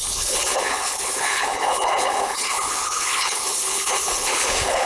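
Compressed-air blow gun on a workshop airline blasting a loud, steady hiss of air into the hollow steel section of a 1974 MGB GT's rubber front bumper, blowing out the rust flakes inside.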